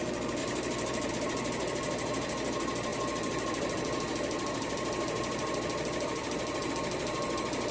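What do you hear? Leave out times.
Automatic toilet paper maxi roll production machinery running steadily, a dense mechanical clatter with a constant whine.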